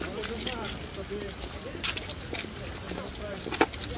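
Indistinct chatter of a group of people walking outdoors, with their footsteps on a paved path as scattered short clicks and one sharp tap near the end.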